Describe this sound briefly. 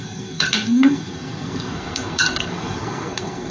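Metal spoon clinking and scraping against a small wire mesh strainer as diced onion, drained of its water, is scooped out of it: irregular light clicks and taps.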